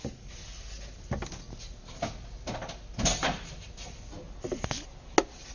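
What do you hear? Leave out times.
About half a dozen irregular knocks and clunks.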